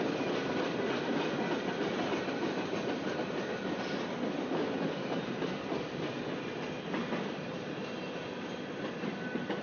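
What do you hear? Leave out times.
Freight cars of a long mixed freight train rolling past: a steady, loud rumble and rattle of steel wheels on rail.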